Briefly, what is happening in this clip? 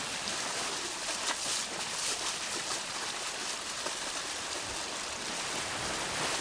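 Steady rushing outdoor noise, like wind on the microphone.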